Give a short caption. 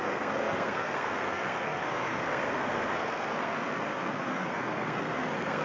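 Jet engines of a four-engine Airbus A340-300 running as it rolls along the runway.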